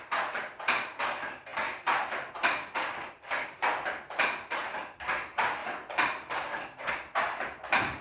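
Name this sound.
handloom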